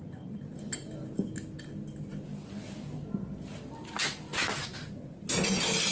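Small metal clicks and clinks of hand work on an aluminium scooter cylinder head and its camshaft retaining bolt, with a louder clatter of metal parts about five and a half seconds in.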